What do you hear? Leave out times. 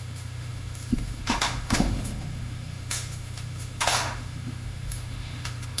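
Cutters snipping plastic zip ties off an HPA tank's air regulator.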